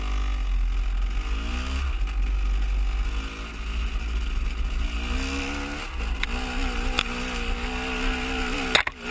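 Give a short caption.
Off-road motorcycle engine running under load on a rough uphill dirt trail, its revs rising and falling with throttle and gear changes. A low wind rumble on the microphone runs underneath, and a couple of sharp knocks come from the bike working over the rocks.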